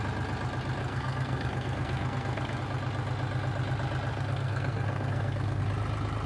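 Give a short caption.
John Deere 5045 D tractor's three-cylinder diesel engine running steadily at low speed as the tractor is driven slowly over gravel.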